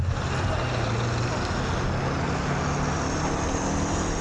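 Engine and tracks of a Type 75 armored dozer, a steady low drone as it drives across dirt toward the stands, its note rising a little near the end. There is a short knock just after the start.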